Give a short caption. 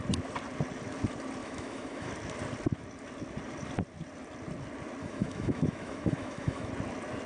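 An A2B Metro electric bike being ridden.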